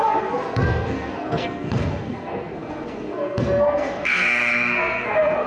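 Gym crowd chatter with a few basketball bounces on the hardwood floor, then a loud scoreboard buzzer sounds for about a second and a half, starting about four seconds in.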